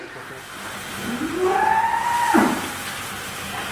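A cow mooing once: one long call that rises in pitch, holds, then drops sharply near the end.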